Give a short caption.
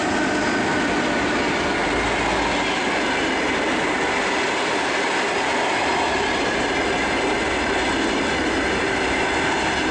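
An EP1M electric locomotive and its passenger coaches roll past close by with the steady noise of wheels on rail.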